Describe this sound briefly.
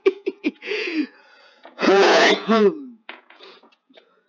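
A young woman talking.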